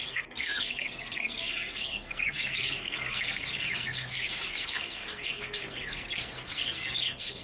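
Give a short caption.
A flock of budgerigars chattering and warbling without pause.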